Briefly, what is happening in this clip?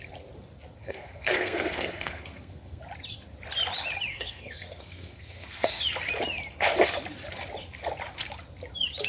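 Muddy water splashing and sloshing in irregular bursts as a person wades and gropes with both hands through a shallow pond bottom. Birds chirp now and then.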